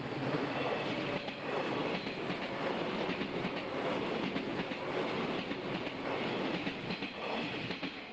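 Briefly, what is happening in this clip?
A 485-series electric train passes through a level crossing, its wheels clattering over the rail joints.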